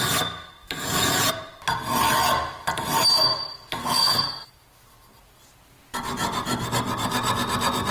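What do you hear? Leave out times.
A hand file rasping back and forth over a metal slicer crank handle clamped in a bench vise.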